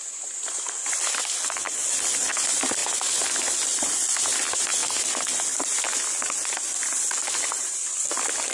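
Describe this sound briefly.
Rain pattering on leaves and the nest: dense, irregular drops over a steady high hiss, easing briefly a couple of times.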